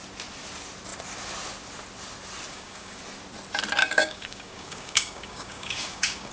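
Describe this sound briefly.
A keyring clinking and jingling as it is picked up out of a wooden crate.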